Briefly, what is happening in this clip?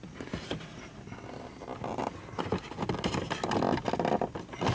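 Plastic clicking, knocking and scraping as the VW Golf 5 instrument cluster and its dashboard trim are worked loose and pulled out by hand, in irregular bursts of small clicks.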